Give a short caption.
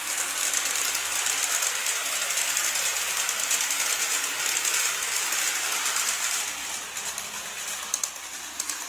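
KATO 381 series model train running along the track: a steady rolling rattle of small wheels clicking over the rail joints.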